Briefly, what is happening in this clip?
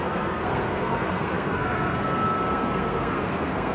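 Steady noise of heavy highway traffic: a continuous wash of tyre and engine sound from many vehicles, with brief faint whines from individual vehicles here and there.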